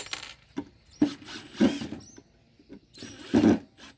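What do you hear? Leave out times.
Milwaukee M18 cordless impact driver running in reverse in several short bursts.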